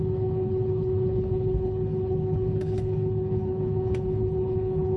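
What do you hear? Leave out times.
Airbus A319's jet engines at idle thrust, heard inside the cabin: a steady whine over a deep rumble while the airliner taxis and turns on the runway before the take-off roll.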